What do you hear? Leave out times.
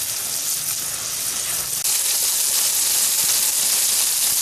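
Sliced tomatoes and onions sizzling in oil in a large steel wok over a wood fire, with a steady hiss. A metal ladle scrapes and clinks against the pan now and then as they are stirred.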